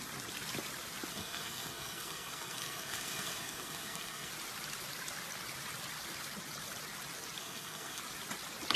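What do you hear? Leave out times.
Shallow creek flowing over snow-capped rocks, a steady rushing trickle.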